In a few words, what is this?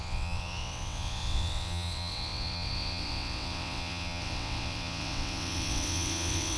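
RC helicopter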